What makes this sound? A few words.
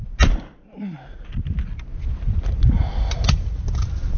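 shotgun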